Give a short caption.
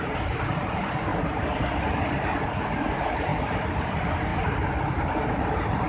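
Floodwater of a swollen river churning through the open gates of a barrage.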